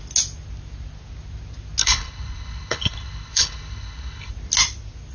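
Sencut Sachse button-lock pocket knife being worked open and shut, the blade and button lock snapping with sharp metallic clicks, about six of them at uneven intervals.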